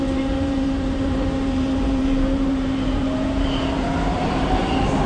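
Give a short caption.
Brussels metro train heard from inside the car as it pulls away from a station.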